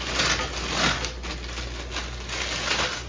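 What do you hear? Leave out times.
A few light clicks.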